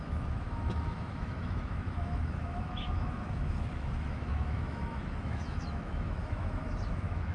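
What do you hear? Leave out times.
Steady low rumble of wind on the microphone, with a few short, faint bird chirps.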